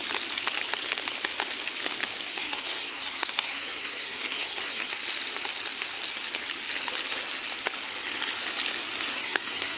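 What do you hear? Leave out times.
Heavy rain pouring down onto a flooded dirt courtyard: a steady, dense hiss of drops splashing on standing and running water.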